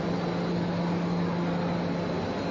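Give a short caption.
Soap production line machinery running: an even, loud mechanical drone with a constant low hum.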